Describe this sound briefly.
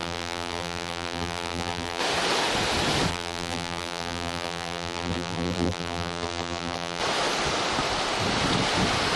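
Whitewater rapids rushing steadily and loudly, with wind buffeting the microphone.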